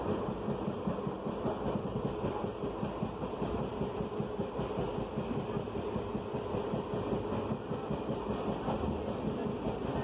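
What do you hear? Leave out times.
A passenger train running at speed, heard from inside the coach by an open window: a steady rumble with rapid, regular clatter of the wheels over the rails.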